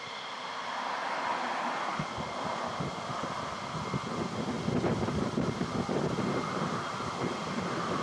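McDonnell Douglas F-15E Strike Eagle's twin jet engines at taxi power as the jet rolls past, a steady whine over a rumble. The whine fades after a couple of seconds while a rough, uneven rumble builds up and is loudest through the middle.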